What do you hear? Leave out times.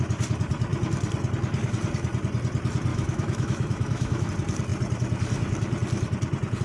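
Engine of a motorized outrigger boat (bangka) running steadily under way, a fast, even pulsing heard from on board.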